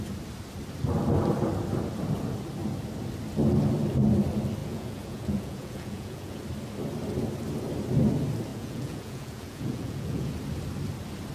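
Thunder rumbling in rolling waves, loudest about three and a half seconds in and swelling again twice later, over a steady hiss of rain.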